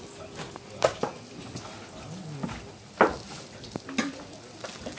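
Metal clanks and clinks against a flat iron griddle as roti canai fries on it, over a faint sizzle; the sharpest clank comes a little after three seconds in, with others about one and four seconds in.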